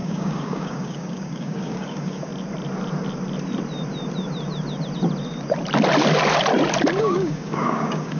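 A fishing reel being wound with a faint, steady ticking. About six seconds in, a big bass strikes the swimbait at the surface beside the kayak, a loud splash lasting about a second.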